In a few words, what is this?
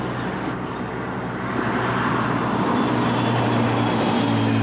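vehicle engine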